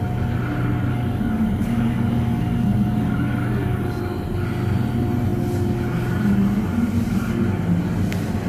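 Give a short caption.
Sigma elevator car travelling down between floors, heard from inside the car.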